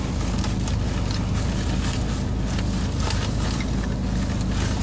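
Car engine idling, a steady low hum heard inside the cabin, with a few faint clicks.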